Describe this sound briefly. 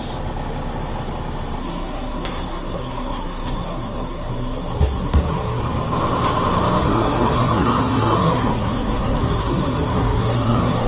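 Mercedes-Benz Citaro C2 city bus with a Voith automatic gearbox, running with a steady low drone.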